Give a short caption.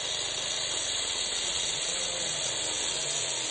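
Stihl TS 420 two-stroke cut-off saw running under load, its blade grinding through a concrete slab. The engine pitch wavers up and down as the cut loads it.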